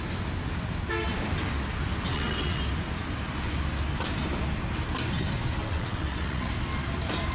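Bangladesh Railway passenger coaches rolling slowly past with a steady low rumble, their wheels clacking over rail joints a few times. A horn gives short toots near the start and again about a second in.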